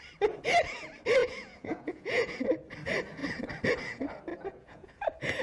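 People laughing in repeated short bouts that die down near the end.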